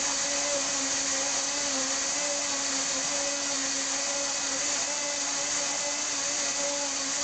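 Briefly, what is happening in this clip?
A 20-amp Blendtec blender running a pre-programmed cycle on a smoothie of whole cucumber, apple, chia seeds and water.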